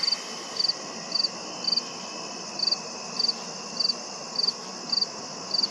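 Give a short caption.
Chirping insects.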